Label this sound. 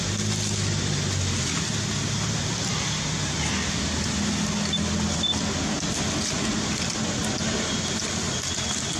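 vehicle engine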